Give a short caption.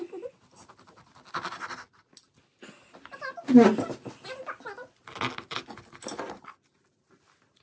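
Knife and fork cutting a bone-in beef rib steak on a wooden chopping board: intermittent scrapes and light taps of the cutlery against the board, with quiet speech in between.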